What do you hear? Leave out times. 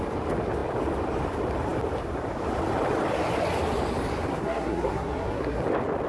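Drutojaan Express passenger train running on the rails: a steady, loud rumble and rush of wheels and carriages in motion.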